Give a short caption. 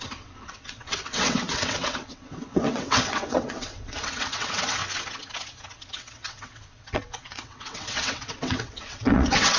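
Soft scattered handling rustles.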